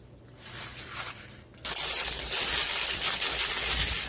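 Thin plastic crinkling and rustling from disposable plastic gloves working soft food by hand. It starts suddenly about two seconds in, after a quiet start.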